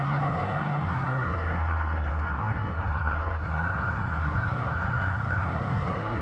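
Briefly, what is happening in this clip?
Dirt modified race car's GM 602 crate V8 engine under racing load, heard from inside the cockpit, its pitch rising and falling as the driver comes off the throttle for the turns and back on down the straights.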